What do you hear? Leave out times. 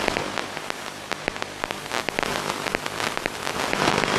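Crackling radio static and clicks on an FPV video downlink's audio channel.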